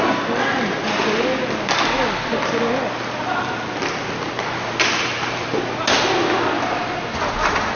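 Inline hockey play in an echoing rink: sharp knocks of sticks striking the puck and the puck hitting the boards, four of them, the loudest a little past five and a half seconds in, under indistinct shouts from the players.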